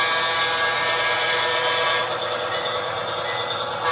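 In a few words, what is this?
model train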